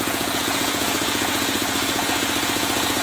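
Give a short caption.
Engine of a portable circular sawmill running steadily.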